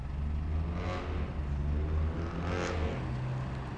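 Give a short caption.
Alexander Dennis Enviro400H hybrid double-decker bus with BAE Systems drive pulling away from the stop.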